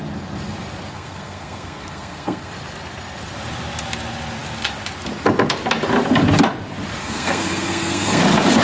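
A Pontiac coupe's engine running as the car is driven up wooden loading ramps. In the second half come sharp knocks and creaks from the ramps and trailer deck taking the car's weight, and the engine gets louder near the end as it pulls up the incline.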